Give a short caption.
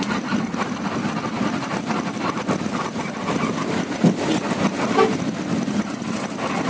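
Inside the cabin of a moving long-distance coach: the engine running with steady road noise and scattered clicks and rattles.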